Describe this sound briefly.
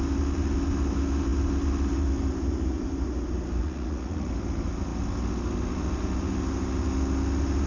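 Dacia Duster driving off-road: a steady low engine and road rumble.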